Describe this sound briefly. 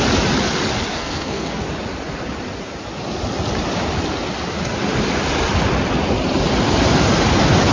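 Sea waves breaking and washing up a pebble beach.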